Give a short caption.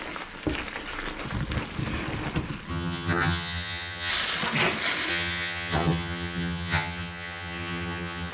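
A chef's knife chopping on a bamboo cutting board.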